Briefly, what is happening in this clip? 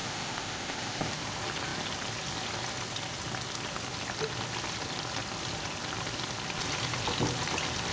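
Eggplant pieces frying in hot oil in a pan: a steady sizzle with scattered crackling pops and occasional sharp clicks.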